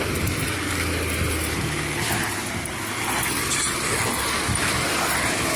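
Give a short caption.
A motor vehicle's engine running steadily, with road and traffic noise.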